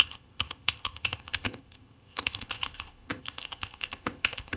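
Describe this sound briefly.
Fast touch-typing on a Varmilo Summit mechanical keyboard: a dense run of key clacks with a few short pauses.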